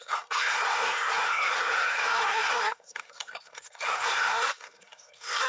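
Corded jigsaw cutting through the countertop, running in bursts. It starts and stops three times, with a long run of a couple of seconds and then two shorter ones, and its pitch wavers under the load.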